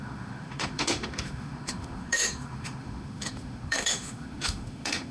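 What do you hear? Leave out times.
Scattered light metallic clinks and taps, about a dozen, as metal tubing is set down on a perforated steel welding fixture table and pushed against its locating pins.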